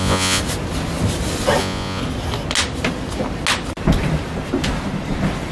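Two sharp clicks about a second apart from handling at a baby's changing table, over a low background.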